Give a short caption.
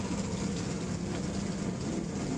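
Historic racing car engines running at close range, idling with the pitch wavering as the throttle is blipped.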